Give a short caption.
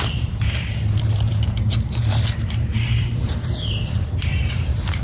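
Weeds being pulled by hand from damp soil: repeated short ripping and tearing sounds as roots let go, with scattered clicks.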